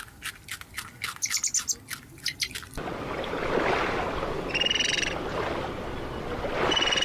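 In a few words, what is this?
animal calls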